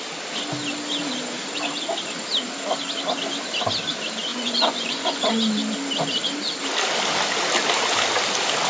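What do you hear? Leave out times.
Rain falling steadily.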